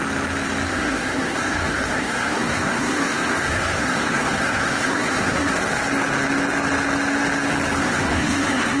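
Electric immersion blender running at a steady speed, its motor giving one constant hum, with the blade down in thick persimmon and cocoa pulp, blending it until smooth. A couple of sharp clicks come near the end.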